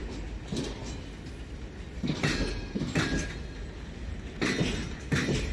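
Loaded railway flatcars rolling slowly past during shunting: a steady low rumble, with the wheels knocking and clanking unevenly over the track about seven times.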